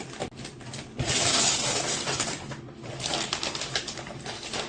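Glossy gift wrapping paper being torn off a box and crumpled: a long rip about a second in, then a run of crinkling.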